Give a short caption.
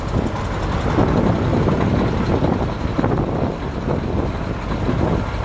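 Volvo FE6 5.5-litre inline-six turbo diesel truck engine running at idle, a steady low diesel rumble.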